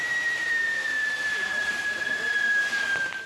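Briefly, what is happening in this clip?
Castillo fireworks tower burning.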